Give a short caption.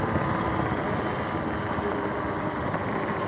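Sur-Ron X electric dirt bike's motor whine and freshly replaced drive chain running as it pulls away.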